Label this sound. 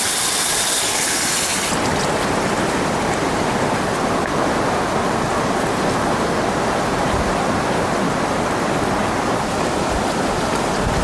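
hiss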